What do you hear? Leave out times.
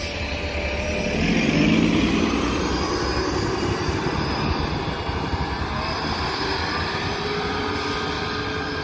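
A city transit bus passing close by with a low engine rumble.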